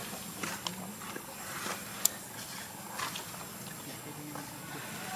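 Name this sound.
leaf rustling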